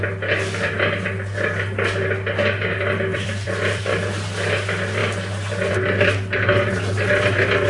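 Small electric cement mixer running: a steady motor hum with the steel drum rattling and clanking as it turns, while water is poured into the drum from a watering can.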